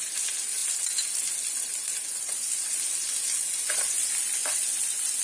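Chopped onions sizzling steadily in hot oil in a nonstick frying pan, stirred with a spatula that scrapes the pan a few times.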